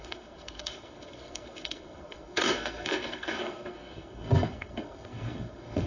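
Cardboard boxes being handled and set down: a thump with some rustling about two and a half seconds in, another about two seconds later, and a last one near the end.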